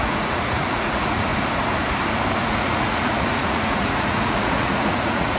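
Steady rush of surf and wind at a beach, an even noise with no distinct knocks or voices.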